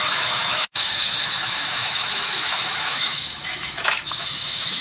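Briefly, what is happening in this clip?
Handheld electric power tool running steadily with a high whine and gritty cutting noise.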